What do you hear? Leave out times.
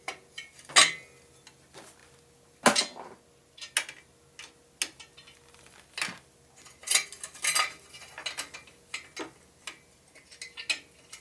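Irregular metallic clinks and clanks of hand tools and exhaust hardware being handled on a motorcycle, some in quick clusters, over a faint steady hum.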